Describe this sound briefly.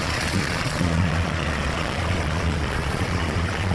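Water gushing and splashing out of a steel irrigation water wheel into a canal, a steady rushing noise, with wind buffeting the microphone.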